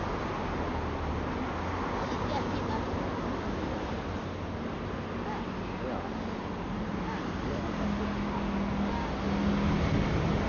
Jilin Rd., Taitung City - On the embankment
On the embankment, Traffic Sound, In the nearby fishing port, The weather is very hot
Zoom H2n MS +XY
Taitung County, Taitung City, 都蘭林場東部駕訓班